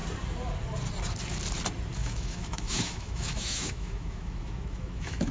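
Plastic wrapping and cardboard packaging crinkling and rustling as hands rummage through a printer box, with two louder crinkles about two and a half and three and a half seconds in.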